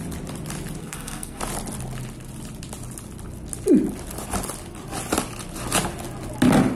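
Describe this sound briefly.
Plastic parcel wrapping and tape crinkling and tearing as a taped package is cut open with a kitchen knife and pulled apart, in irregular crackles with several louder ones scattered through.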